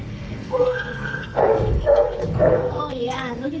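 Dog barking and yipping: several short barks about half a second apart.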